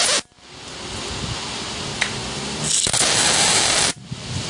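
High-voltage arc from a 14-inch CRT TV's flyback, taken off the ultor cap, discharging across wire-mesh grids. One discharge cuts off suddenly about half a second in, and a second starts about three seconds in and stops abruptly a second later as the overloaded TV supply shuts down. A single sharp click falls between them.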